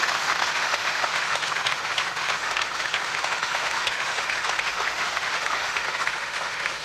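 Audience applauding: many hands clapping in a dense, steady round of applause that eases off slightly near the end.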